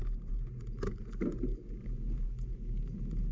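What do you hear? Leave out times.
Mountain bike rolling along a dirt trail: a steady low rumble from the tyres and the ride, with frequent knocks and rattles as the bike goes over bumps.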